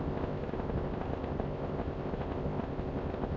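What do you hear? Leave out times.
Wind buffeting a rider's microphone on a scooter at road speed: a loud, steady rush that covers everything else.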